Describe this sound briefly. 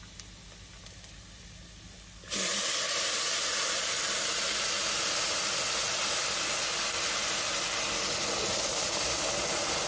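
Water poured into a hot pot of toasted rice.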